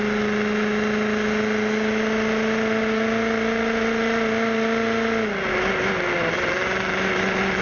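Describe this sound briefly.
Tamiya radio-controlled buggy driving on tarmac: a steady motor-and-gear whine, over a hiss of tyre and wind noise.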